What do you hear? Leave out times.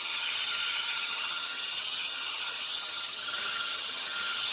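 Belt grinder grinding the edge of a steel plate: a loud, steady abrasive hiss with a faint, steady whine from the machine.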